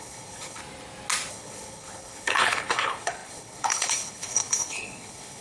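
Plastic clicks and rattles of batteries being pushed into a microphone's battery compartment: a single click a little over a second in, then two quick clusters of clicks around the middle and a few lighter ones after.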